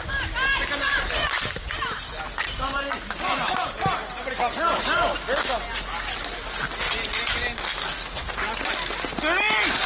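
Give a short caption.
Players shouting and calling out during a street hockey game, with repeated sharp clacks of sticks and ball striking the asphalt.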